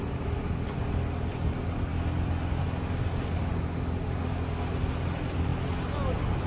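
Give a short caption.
Motorcycle engine running steadily at low speed while riding, with wind noise on the microphone.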